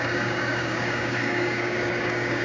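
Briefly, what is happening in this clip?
Rug Doctor carpet-shampooer vacuum motor running, sucking through the upholstery hand tool as it is drawn over wet cloth seat fabric.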